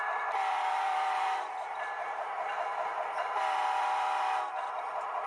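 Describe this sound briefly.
The onboard sound decoder of an HO-scale Athearn Genesis SD70M-2 model diesel plays its horn through the small speaker, over a steady diesel engine sound.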